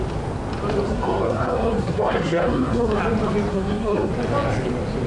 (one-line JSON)
{"title": "Berlin: Vermessungspunkt Friedelstraße / Maybachufer - Klangvermessung Kreuzkölln ::: 24.06.2010 ::: 01:35", "date": "2010-06-24 01:35:00", "latitude": "52.49", "longitude": "13.43", "altitude": "39", "timezone": "Europe/Berlin"}